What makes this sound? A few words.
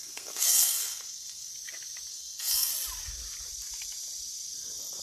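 cordless screwdriver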